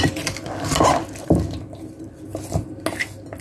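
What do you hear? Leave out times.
A spatula stirring spice-coated raw chicken wings in a glass bowl: irregular scrapes and knocks of the spatula and wings against the bowl.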